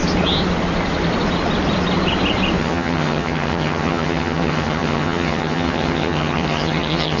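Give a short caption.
Nature ambience: a steady rushing like running water, with songbirds trilling in short rapid runs of high notes several times. A low steady hum runs underneath.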